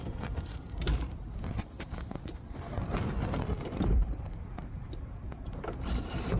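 Mercedes CLK 500 (W209) power soft top lowering: its hydraulic pump runs while the top folds away, with clunks as the mechanism moves, the loudest a thud about three and a half seconds in.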